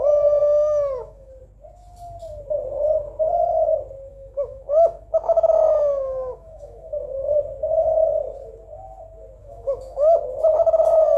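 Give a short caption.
Female Kelantan-type spotted dove (derkuku Kelantan) cooing.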